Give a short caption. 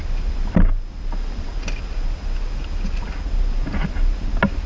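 Wind rumbling on the camera's microphone on board a sailing yacht, with a few sharp knocks.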